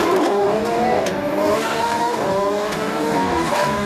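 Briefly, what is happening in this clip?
Formula One car's V6 turbo-hybrid engine accelerating: after a rushing noise.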